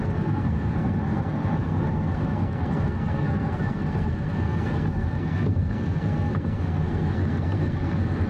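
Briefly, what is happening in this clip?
Steady road noise inside a 2003 Acura MDX cruising at highway speed.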